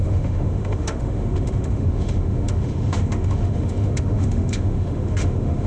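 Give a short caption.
Car driving along a dirt driveway, heard from inside the cabin: a steady engine and tyre rumble with scattered sharp clicks and ticks.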